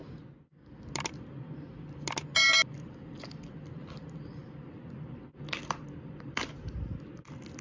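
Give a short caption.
Brown paper wrapping crinkling and tearing as a small packet is unwrapped, with sharp clicks and crackles.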